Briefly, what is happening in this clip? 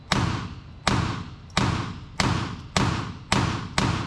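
Keltec CP33 .22LR pistol firing a long string of about seventeen shots.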